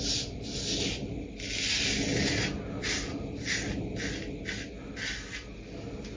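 Harlex straight razor scraping through lathered beard stubble in a run of short strokes, about a dozen, with one longer stroke about one and a half seconds in.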